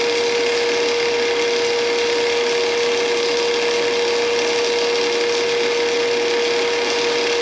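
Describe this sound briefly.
Intorex CI 1500 hydraulic copy lathe running with its dust extraction, a loud, steady machine hum carrying one strong held tone.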